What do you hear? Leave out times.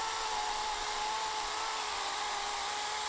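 Litheli 40-volt cordless electric chainsaw running with its chain in a log, a loud, steady motor whine over chain noise that wavers slightly in pitch.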